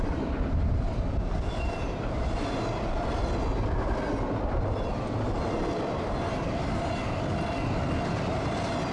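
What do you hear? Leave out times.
Double-stack intermodal well cars of a freight train rolling past, their wheels clicking over rail joints, with a steady ringing tone throughout.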